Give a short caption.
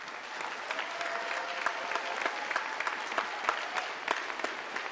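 Audience applauding at the close of a speech.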